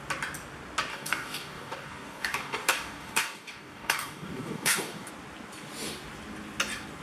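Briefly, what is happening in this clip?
Forks, spoons and knives clinking against ceramic plates and bowls while people eat, a string of irregular sharp clinks.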